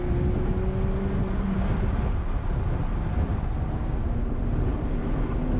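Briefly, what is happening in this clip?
A 2006 Volkswagen GTI (MK5) turbocharged 2.0-litre four-cylinder with a Stage 2 tune, 3-inch catless downpipe and Magnaflow cat-back exhaust, heard from inside the cabin as it is driven hard on track. The engine note climbs and drops several times as it accelerates and shifts, over steady road and wind noise.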